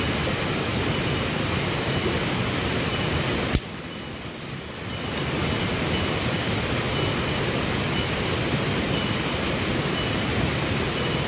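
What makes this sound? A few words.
ambient noise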